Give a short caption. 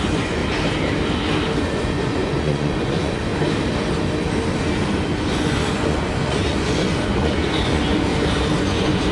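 Freight train's lashup of GE and EMD diesel-electric locomotives running past with a steady engine drone, mixed with wheels clattering and grinding on the rails.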